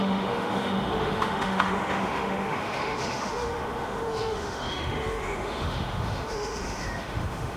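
Birds chirping in short high trills over a low, broken steady tone.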